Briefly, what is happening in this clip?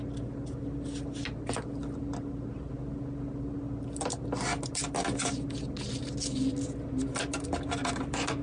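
Paper rustling and crinkling as a kraft-paper notebook and its napkin-paper cover are folded and handled, with scattered taps and clicks.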